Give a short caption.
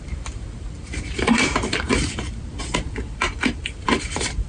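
Irregular small clicks and scrapes of a cosmetic jar's lid being twisted and pressed as it fails to close.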